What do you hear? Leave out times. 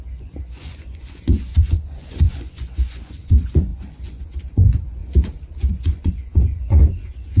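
Newborn goat kid and adult goat stepping about in straw bedding.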